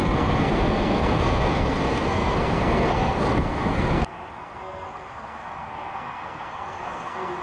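Heavy, steady wind noise on the microphone of a camera moving at cycling speed. It cuts off abruptly about four seconds in, giving way to a much quieter outdoor background.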